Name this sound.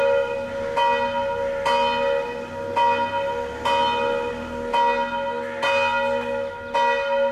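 church bell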